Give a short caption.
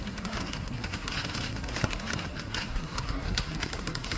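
Bicycle riding over cobblestones: a steady rumble with many small rattling clicks.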